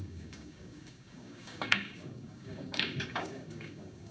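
Snooker balls clicking on a shot: one sharp click about two seconds in, then a few quicker knocks about a second later as a red runs down to the cushion.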